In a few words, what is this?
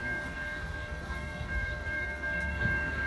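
crossing bell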